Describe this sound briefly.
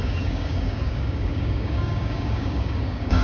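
Diesel-hauled double-stack container freight train rolling past with a steady low rumble.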